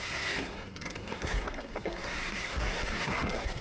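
Mountain bike rolling down a rocky, rooty dirt trail: tyres running over dirt and stones with a steady clatter of small clicks and rattles from the bike, the rear freehub ticking as it coasts. A cluster of loud knocks about three seconds in, as the wheels hit rocks and roots.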